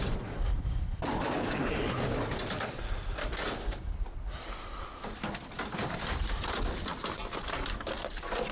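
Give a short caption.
Irregular knocking, clattering and scraping of scrap metal being handled and shifted.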